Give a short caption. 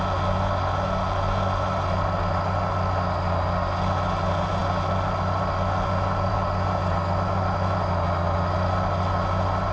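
Blade 350 QX quadcopter's four motors and propellers running with a steady, unbroken buzz, picked up close by the camera mounted on the drone itself.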